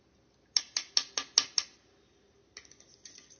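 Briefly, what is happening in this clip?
A plastic drinking straw jabbed up into an upturned bubble tea container, knocking and scraping to dislodge tapioca pearls into a glass.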